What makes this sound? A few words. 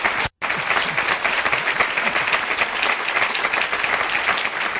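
applause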